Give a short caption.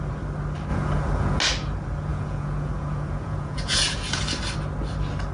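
Plastic makruk (Thai chess) pieces clicking against the board and each other as moves are made.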